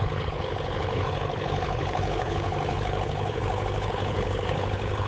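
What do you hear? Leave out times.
Massey Ferguson 35 tractor engine running steadily under load while pulling a plough.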